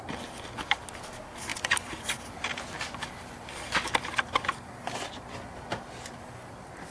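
Scattered light clicks and knocks from tools and parts being handled around a truck's engine bay, over a low steady hum.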